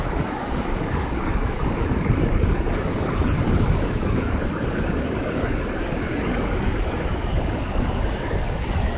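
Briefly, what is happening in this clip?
River rapids and a waterfall rushing.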